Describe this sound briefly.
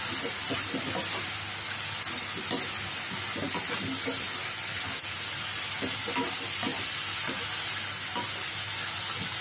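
Chopped mustard greens sizzling in a non-stick kadhai over a gas flame, with a steady hiss as the leaves give off their water. A wooden spatula stirs them, scraping and knocking against the pan now and then.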